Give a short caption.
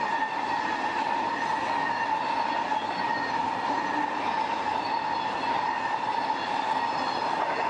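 BNSF intermodal freight train's double-stack container and trailer cars rolling past at speed: a loud, steady rush of wheels on rail, with a continuous high-pitched squeal from the wheels.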